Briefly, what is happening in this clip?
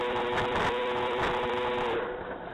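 Steam locomotive No. 192's chime whistle blown in three long blasts with short gaps, the pitch sagging briefly a couple of times in the third, as a warning for a road crossing. The train's running noise fills the gaps and carries on after the last blast.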